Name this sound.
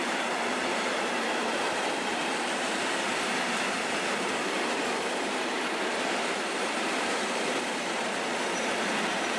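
freight train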